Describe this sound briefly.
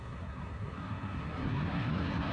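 Jet airliner's engines, a steady rushing noise that grows louder throughout as the plane comes closer.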